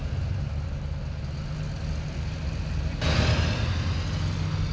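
Chevrolet Silverado Duramax diesel pickups rolling past at low speed, engines running with a steady low drone. A sudden louder rush of noise comes in about three seconds in and fades over about a second.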